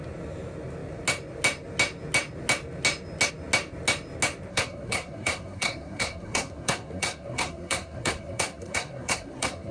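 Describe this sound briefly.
Cross-peen hammer striking a red-hot steel spatula handle on an anvil to texture it.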